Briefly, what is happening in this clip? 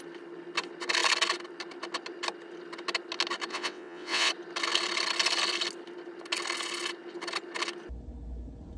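Jeweller's saw (piercing saw) cutting sterling silver on a bench pin.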